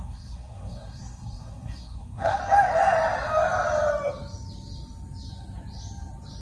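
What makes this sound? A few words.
rooster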